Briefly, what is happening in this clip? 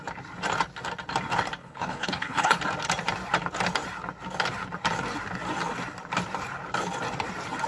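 Hand-cranked metal meat grinder turned steadily while grinding persimmon fruit.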